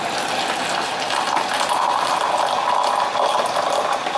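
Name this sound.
boiling water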